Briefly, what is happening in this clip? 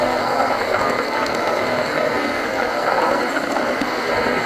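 OO gauge model train running on its track: a steady mechanical rattle of the wheels on the rails and the locomotive's motor.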